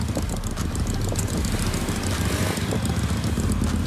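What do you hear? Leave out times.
Small motorcycle engine running under a rider and passenger in traffic.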